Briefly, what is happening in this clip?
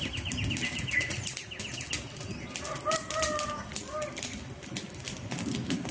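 Wood campfire crackling, with dense irregular pops and snaps over the low rush of the flames.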